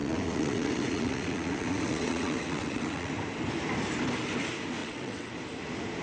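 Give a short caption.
Diesel-electric locomotive (SRT GEA class, General Electric-built) passing close by.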